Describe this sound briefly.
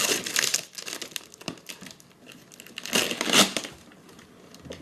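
Tape and plastic wrap being pulled, torn and crinkled off a hard plastic carrying case, in short irregular bursts.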